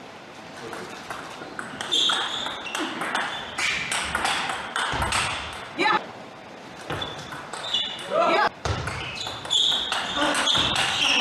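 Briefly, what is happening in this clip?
Table tennis rallies: the ball clicking in quick runs off rackets and table. Short voice outbursts come between points.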